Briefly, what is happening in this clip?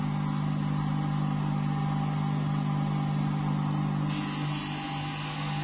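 Bench grinder motor running with a steady hum.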